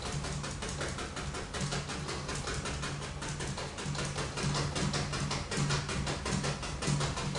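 Bristle brush dabbing paint onto canvas in rapid light taps, several a second, stippling in a line of trees.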